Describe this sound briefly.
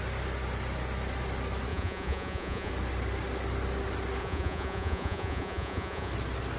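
Small crawler combine harvester working in the field: its single-cylinder, air-cooled Changchai 192F diesel engine runs steadily at working speed, with no let-up.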